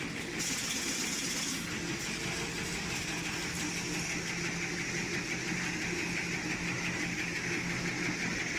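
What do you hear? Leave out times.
Automatic paper straw wrapping machine running: a steady, rapid mechanical clatter over a motor hum.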